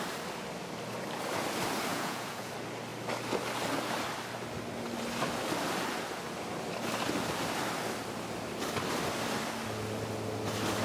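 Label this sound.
water waves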